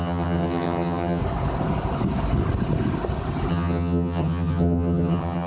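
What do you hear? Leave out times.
Diesel switcher locomotive running under load as it moves off, a steady low engine throb with rolling rail noise, towing a dead steam locomotive.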